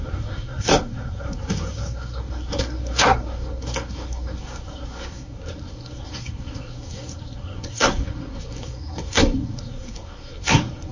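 Five sharp knocks, unevenly spaced, over a low steady hum.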